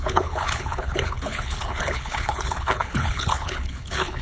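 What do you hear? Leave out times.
Hands scrubbing a baby monkey in a sink of soapy water: irregular sloshing and splashing, broken by a few short pauses.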